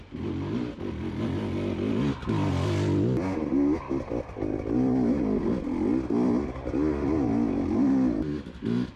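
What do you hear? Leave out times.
2022 GasGas EC250 two-stroke dirt bike engine revving hard on a steep, rocky single-track climb, the throttle rising and falling in uneven surges.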